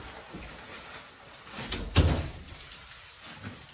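A single dull thump about two seconds in, with a lighter knock just before it and quiet handling noise around it, as frozen food is packed into an open chest freezer.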